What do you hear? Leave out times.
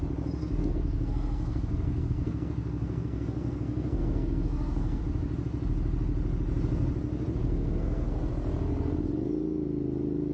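Motorcycle engine heard from a camera on the bike while riding in traffic.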